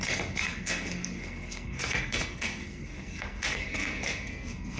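Tarot cards being handled and laid down on a table: a string of light, irregular clicks and taps.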